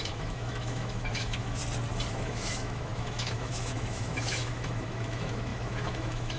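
Small metal scoop digging and scraping through a load of wheat grains, the grains rattling and pouring in short bursts every half second or so, over a steady low hum.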